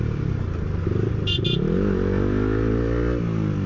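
Yamaha motorcycle engine running through a Leo Vince Cobra replica exhaust with its outer dB killer removed, riding in traffic: the pitch drops in the first second, climbs, dips again and climbs once more as the throttle is worked, then holds steady near the end. Two short horn beeps about one and a half seconds in.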